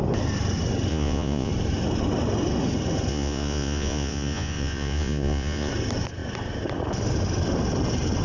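Motorcycle riding along a hill road, its engine running steadily under a low rumble of wind and road noise. The sound dips briefly about six seconds in.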